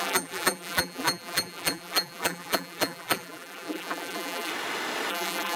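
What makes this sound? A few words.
hammer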